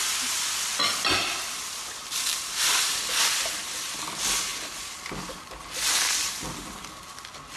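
Vegetable curry sizzling in a wok as puréed coconut goes in, the sizzle dying away. Two sharp knocks about a second in, then stirring swishes and scrapes in the pan.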